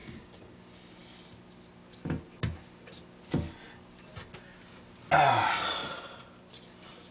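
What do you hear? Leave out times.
Wordless breathy vocal sounds from a person.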